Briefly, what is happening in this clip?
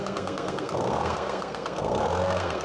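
Echo PB-250 leaf blower's small two-stroke engine running after a carburettor rebuild and new fuel lines and primer bulb. The throttle is blipped up and down again and again.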